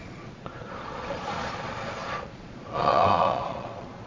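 A person breathing close to the microphone: a long, faint breath, then a louder, shorter breath about three seconds in.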